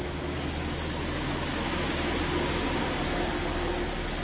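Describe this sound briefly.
A large truck's engine drones steadily as it passes on a city street, over general traffic noise.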